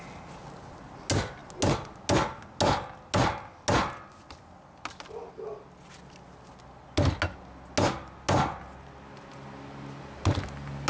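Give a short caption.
A hammer tapping a new U-joint's bearing caps into the yoke of a front axle shaft.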